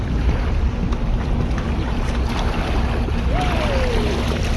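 Shallow sea water lapping and splashing around a child's legs and hands as she scoops at the water, with wind rumbling on the microphone. A short falling cry sounds about three and a half seconds in.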